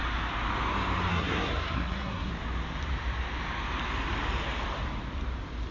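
A road vehicle passing close by: tyre and engine noise swells about half a second in, then fades, over a steady low traffic rumble.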